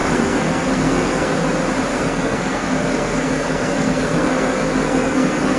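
Whirlpool kitchen chimney's blower running at its third speed setting: a steady rush of air with a faint steady hum under it.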